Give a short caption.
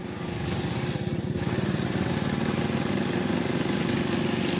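A small engine running steadily with a rapid pulsing rumble.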